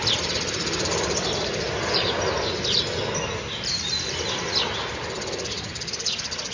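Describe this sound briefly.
Outdoor city ambience: a steady distant rumble of traffic and aircraft.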